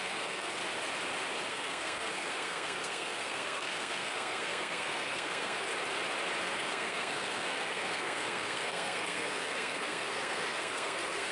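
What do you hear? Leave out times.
Loud, steady rain falling on garden foliage: an even, dense hiss of rain with no breaks.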